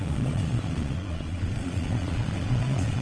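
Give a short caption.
Off-road 4x4 truck engine running steadily at low revs while crawling the trail, with a few sharp knocks.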